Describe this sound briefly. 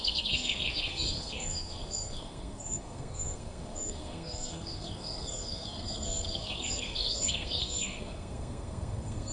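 Songbirds chirping in quick repeated series of high notes.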